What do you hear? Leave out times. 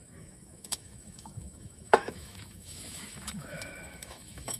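Sharp clicks and knocks of things being handled on a wooden camp table.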